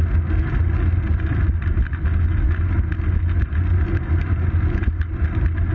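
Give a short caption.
Steady wind rumble and road vibration picked up by a seat-post-mounted action camera on a moving bicycle, with a few faint knocks from bumps in the road surface.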